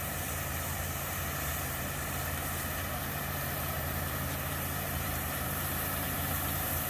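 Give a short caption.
A belt-driven threshing machine running with a steady low drone.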